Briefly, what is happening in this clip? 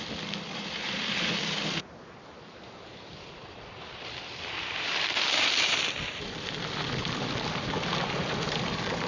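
Riding sounds of a Hyper Explorer mountain bike.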